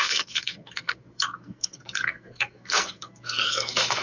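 A crinkly printed wrapper being crumpled and handled, giving short irregular crackles and clicks, the loudest about three seconds in, with a brief rustle near the end.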